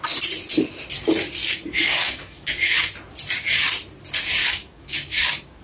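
Red Y-shaped vegetable peeler scraping strips of skin off a raw carrot in quick repeated strokes, about two a second.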